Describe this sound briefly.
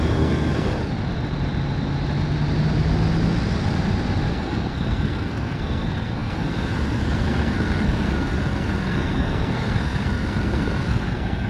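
Electric motor and propeller of a ParkZone Corsair foam RC plane heard from an onboard camera: a steady high whine over loud rushing air.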